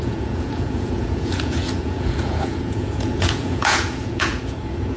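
Hands handling a plastic Blu-ray case and its paper insert: faint taps and rustles, then two sharp clicks about three and a half seconds in, half a second apart, over a low room hum.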